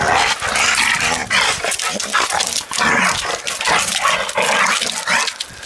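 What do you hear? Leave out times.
Two dogs play-fighting, barking and yipping at each other in a fast, irregular string of sounds.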